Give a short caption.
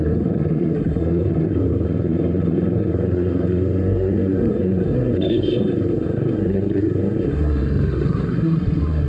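A Kawasaki Ninja 250 Fi's parallel-twin engine fitted with an R9 aftermarket exhaust, running at low road speed.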